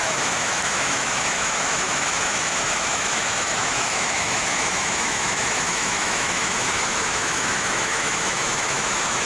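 Steady rush of water from a waterfall and the fast river below it, pouring over rocks, even and unbroken.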